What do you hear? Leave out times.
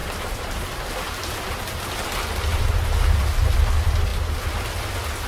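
Steady rain.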